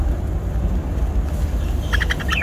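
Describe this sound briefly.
Budgerigars chirping.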